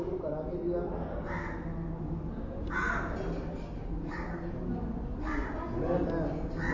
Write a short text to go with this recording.
Serene atmopshere in the temple of Babulnath, disturbed only by a crow.